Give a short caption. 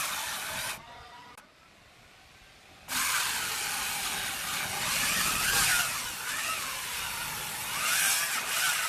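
Makita handheld circular saw cutting through a thick wooden slab, its blade whine wavering up and down in pitch as it works through the wood.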